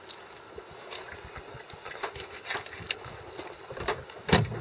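Knife filleting a false albacore on a plastic cutting board: scattered light clicks and scrapes as the blade works along the fish, with one louder knock about four seconds in.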